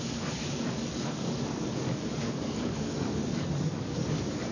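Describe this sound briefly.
Steam locomotive passing close at low speed, hissing steam from its cylinder drain cocks.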